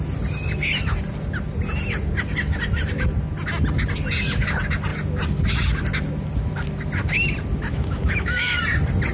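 A flock of gulls calling in short, scattered squawks, one after another, over a steady low background rumble.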